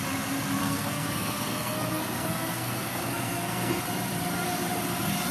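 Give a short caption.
Home treadmill running, its belt hissing steadily under a motor whine that rises slowly in pitch.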